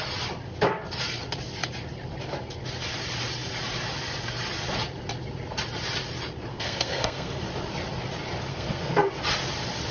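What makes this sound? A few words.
kitchen hum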